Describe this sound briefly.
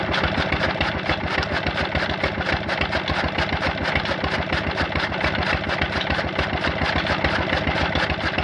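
Small stationary diesel engine running, its exhaust beating in quick, even pulses just after starting.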